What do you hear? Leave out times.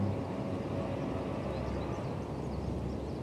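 Outdoor ambience: a steady low rumble.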